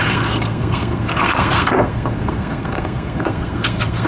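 Pages of a large hardcover photobook being turned by hand: paper rustling and sliding in two short swishes, one at the start and one about one and a half seconds in, with a few faint light ticks after.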